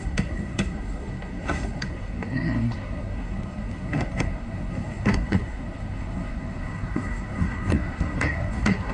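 Scattered sharp clicks and knocks as a van's wiper arm is handled and pushed back onto its spindle against the plastic scuttle cowl, over a steady low rumble. The loudest knocks come about five, eight and eight and a half seconds in.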